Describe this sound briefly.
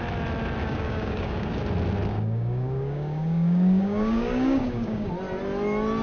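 Supercharged four-cylinder engine of a Lotus Exige S with an aftermarket exhaust header, pulling hard through the gears: the engine note climbs and drops sharply at each of about three upshifts.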